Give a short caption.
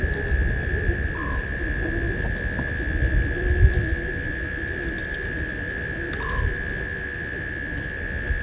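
Night chorus of frogs and insects at a waterhole.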